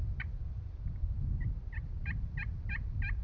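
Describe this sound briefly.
Wild turkey yelping: a few single notes.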